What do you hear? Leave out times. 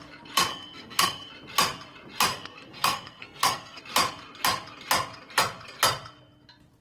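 Slide hammer mounted on a Rotax 912 ULS propeller gearbox.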